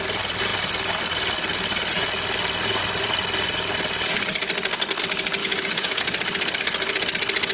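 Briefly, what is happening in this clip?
1920s Pathé 9.5mm film projector running, its mechanism making a rapid, steady clatter as the film goes through the gate.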